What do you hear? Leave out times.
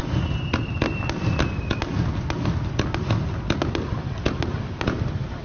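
Aerial fireworks display: a rapid, continuous barrage of sharp cracks and bangs over a steady low rumble.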